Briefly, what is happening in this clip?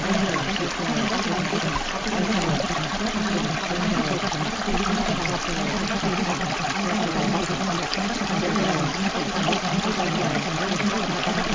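Steady sound of running water, like a trickling stream, even throughout.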